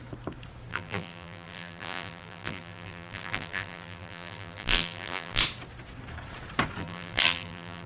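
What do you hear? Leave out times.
Plastic trim clips snapping into a Ram 2500 Night Edition grille as the pieces are pressed home by hand: about ten sharp clicks at irregular intervals, some in quick pairs.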